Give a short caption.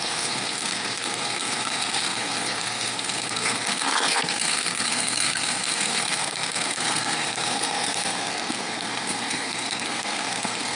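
A small backpacking stove burning its fuel, with a steady sizzling hiss and fine crackling, and a few louder knocks.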